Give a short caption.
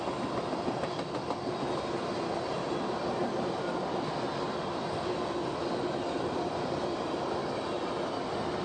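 Freight train cars rolling past at speed: a steady rumble of wheels on rail, with a steady tone running through it.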